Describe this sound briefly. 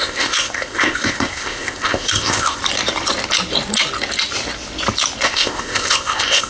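Close-up eating sounds.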